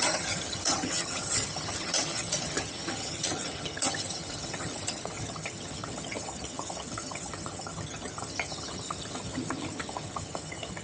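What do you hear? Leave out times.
Gram-flour-battered bajji frying in hot oil with a faint, steady sizzle, while a steel spider strainer clinks sharply against the kadai as the browned pieces are scooped out.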